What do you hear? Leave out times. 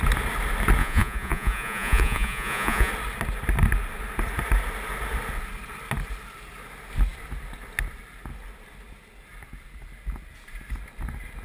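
BMX bike ridden at speed down a track: wind buffets the rider-mounted camera's microphone over tyre roar on the track surface, with frequent clicks and knocks from the bike over the bumps.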